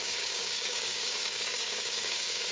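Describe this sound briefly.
Chicken pieces frying in hot mustard oil in a pot, a steady sizzle.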